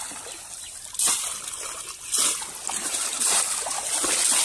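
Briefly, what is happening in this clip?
Bamboo cone fish trap (polo) plunged again and again into shallow pond water, each stroke a sharp splash with trickling water between.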